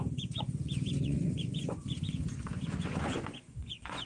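Ducklings peeping in a quick run of short high chirps, about three a second, over a hen's low clucking that fades out past the middle.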